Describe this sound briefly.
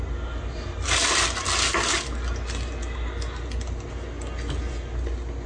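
Hands tying kitchen string around a rolled raw chicken on a plastic cutting board: soft handling clicks and rustles over a low steady hum.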